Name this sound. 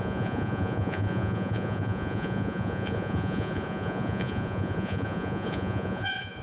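boat engine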